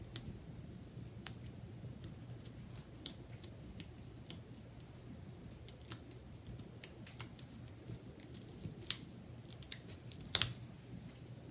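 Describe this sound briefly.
Scattered light clicks and ticks of fingers peeling Stampin' Dimensionals foam adhesive pads off their backing sheet and pressing them onto cardstock.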